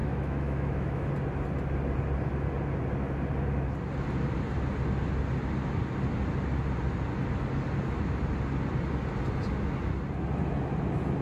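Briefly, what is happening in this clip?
Steady in-flight cabin noise of an Airbus A320-200, the engine drone and airflow rush heard from inside the cabin.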